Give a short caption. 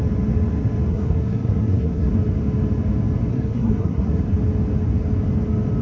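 Steady cabin noise of an Airbus A350 in flight, heard from a window seat over the wing: a loud, even low roar of its Rolls-Royce Trent XWB engines and rushing air.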